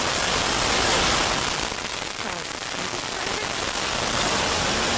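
Loud, dense wall of noise from many video soundtracks layered on top of each other, so that no single voice, tune or sound stands out. It eases off slightly near the end.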